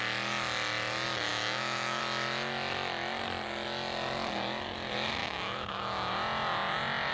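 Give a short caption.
Ford mud truck's open-exhaust engine revving hard as it churns through deep mud, its pitch wavering up and down.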